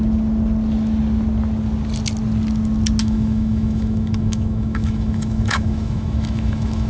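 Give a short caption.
A cat eating wet food from a plastic tub.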